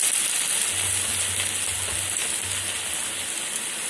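Pumpkin pakoras deep-frying in hot mustard oil in a kadhai: a steady sizzling hiss with fine crackle. It jumps louder at the start as a fresh piece of batter drops into the oil.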